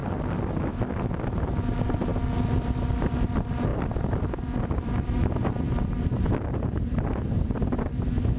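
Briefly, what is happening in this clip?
Multirotor drone's motors and propellers running while it hovers, heard through the camera on board, with wind buffeting the microphone.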